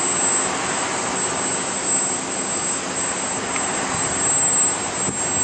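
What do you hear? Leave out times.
Four-engine Boeing 747's jet engines on landing approach: a steady, even rushing with no rise or fall.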